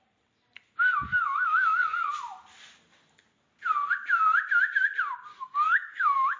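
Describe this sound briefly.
Indian ringneck parakeet whistling: two long warbling whistled phrases with quick wobbles in pitch.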